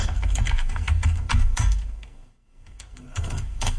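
Typing on a computer keyboard: a quick run of keystrokes, a short pause about two and a half seconds in, then more keys.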